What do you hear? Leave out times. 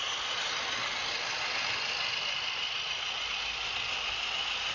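Sound-decoder diesel engine sound from OO gauge model locomotives, played through the models' small speakers.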